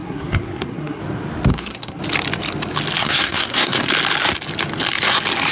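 A foil baseball-card pack wrapper being torn open and crumpled in the hands: two thumps in the first two seconds, then a dense crinkling rustle from about two seconds in.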